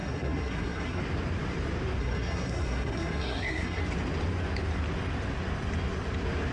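Steady low rumble of street traffic, with a few light clinks of a spoon and chopsticks against a ceramic soup bowl, one of them briefly ringing about three and a half seconds in.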